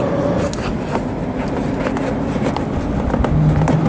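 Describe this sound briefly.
Hands pressing a thin dash-cam power cable into the car's headliner and pillar trim.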